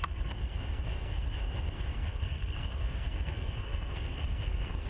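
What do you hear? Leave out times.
Freight train of covered hopper wagons rolling steadily past, with a continuous rumble of wheels on the rails and a steady high-pitched ring over it.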